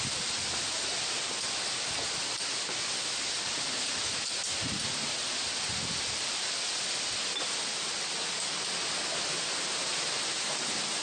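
Steady, even rush of the Shifen Waterfall's falling water, with a few light knocks and a sharp click about seven seconds in.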